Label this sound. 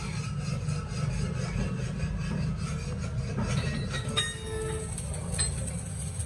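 machinery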